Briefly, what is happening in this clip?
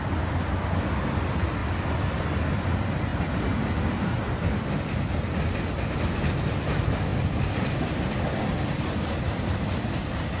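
Freight train of tank cars, covered hoppers and boxcars rolling past close by: a loud, steady rumble of steel wheels on rail, with the clack of wheels passing over rail joints.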